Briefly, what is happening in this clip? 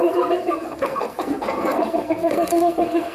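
A flock of chickens clucking and calling, many birds overlapping, with a few sharp knocks in between.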